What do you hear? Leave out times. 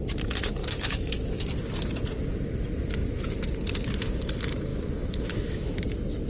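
Foil tape being handled: its backing peeled off and the foil crinkled and pressed down over a plenum seam, making a run of crackles and clicks with a few longer ripping peels.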